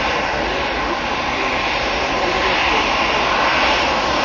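Jet engines of a Boeing 737-800 airliner (CFM56-7B turbofans) as it climbs away after takeoff: a steady rushing roar that swells slightly toward the end.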